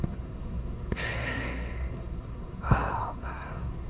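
A person sighing: a soft breathy exhale about a second in, then a brief murmured vocal sound near the three-second mark.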